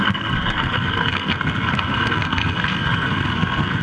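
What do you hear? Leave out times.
Allis-Chalmers B tractor's four-cylinder engine running.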